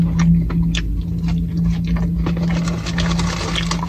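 Soft, irregular mouth clicks and chewing sounds over a steady low hum.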